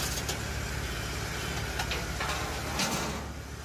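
Kubota DC70H combine harvester's diesel engine idling steadily, with a few short sharp clanks over it.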